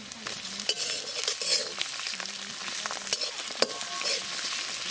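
Pond oysters and sliced onions sizzling in hot oil in a metal wok. From about a second in, a spatula stirs them, scraping and knocking against the pan several times.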